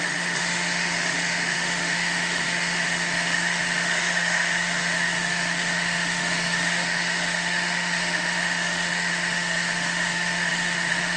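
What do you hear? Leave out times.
A CNC needle cutter running steadily, its reciprocating needle cutting 3 mm Depron foam: a constant machine hum with one low tone and one high tone.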